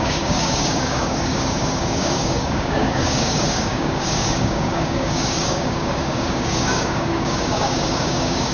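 Uerdingen railbus's underfloor diesel engines running steadily with a low hum. Short hisses come and go every second or so.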